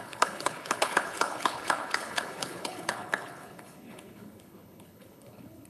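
Audience applause, with one person clapping close by at about four claps a second. The claps stop about three and a half seconds in, leaving crowd murmur.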